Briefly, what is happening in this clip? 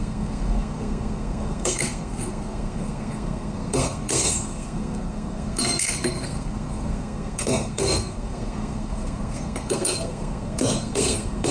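A hand hammer strikes a square-bar steel trivet frame held on an anvil.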